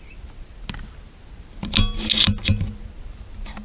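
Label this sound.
air rifle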